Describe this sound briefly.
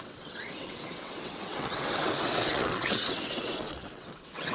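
1/5-scale Arrma Outcast electric RC truck driven at speed on loose dirt: the brushless motor and geared drivetrain whine, climbing in pitch with each burst of throttle and dropping away, several times over. Under it, the rough hiss of the tyres spraying dirt.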